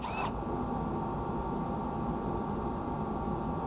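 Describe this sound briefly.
Ridgid 18V cordless impact driver hammering steadily as it works the bolts holding a truck's skid plate, with a few brief pauses and sharp clicks where the trigger is let go.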